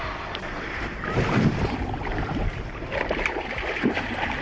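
A hooked fish splashing and thrashing at the water's surface as it is played in to the bank, with wind rumbling on the microphone throughout.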